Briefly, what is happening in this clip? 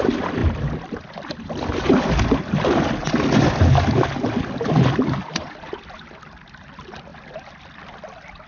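Water splashing and sloshing at the side of a fishing kayak as a hooked smoothhound is drawn alongside in a strong tide.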